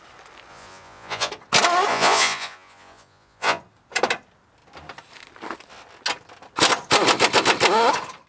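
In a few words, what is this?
power tool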